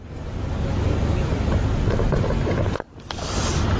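Cricket ground ambience on the broadcast field microphones: a steady rushing noise, with a sharp knock about three seconds in and a brief dropout just after it.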